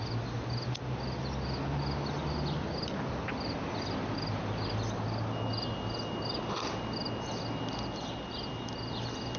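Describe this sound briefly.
Outdoor station-platform ambience.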